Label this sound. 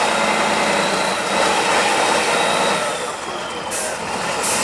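truck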